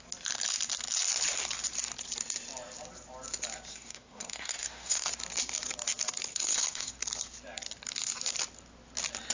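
Trading-card booster pack and plastic blister packaging crinkling and being torn open by hand, in repeated irregular bursts of crackling.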